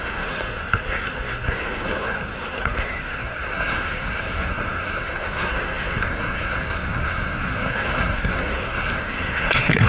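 Steady rush of water and wind past a Prindle 18-2 catamaran sailing fast, with a sharp click about half a second in and another about two and a half seconds in. Near the end, spray dashes against the camera in a few loud hits.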